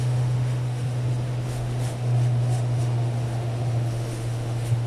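A small hand tool scraping and carving packed foundry sand in a mold half, beside the sprue hole, over a steady low hum that starts abruptly a moment in.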